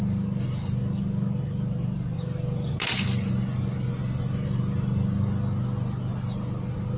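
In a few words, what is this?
pellet impact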